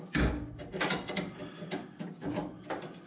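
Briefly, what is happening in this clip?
Ratcheting wrench clicking in quick runs, pausing and starting again, as fine-thread bolts on a garden tractor's clutch linkage are run in; fine threads take many turns.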